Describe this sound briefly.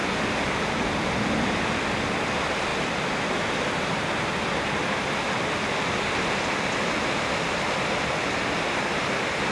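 Steady rush of water pouring from an outlet at the foot of a concrete dam.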